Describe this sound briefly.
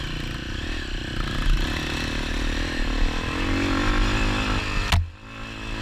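Dirt bike engine running under load on a trail, its pitch rising and falling as the throttle is worked, with clatter from the bike over rough ground.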